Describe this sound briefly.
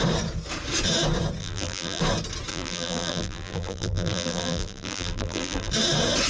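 Rapid, unbroken rasping and scraping strokes, sawing- or filing-like, from hand work on plastic PVC drain pipe under a kitchen sink.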